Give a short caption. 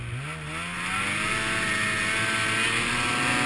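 Snowmobile engine revving up as the sled accelerates.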